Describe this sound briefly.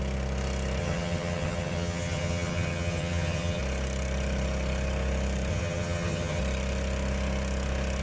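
Engine-driven motor pump on a fire-tanker trailer, running steadily as it drives the water monitor's jet, with an even hiss over the engine note.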